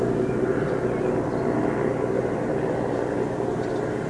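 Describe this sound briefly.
Eurocopter EC145 twin-turbine helicopter flying past and moving away, its steady rotor and turbine drone slowly fading.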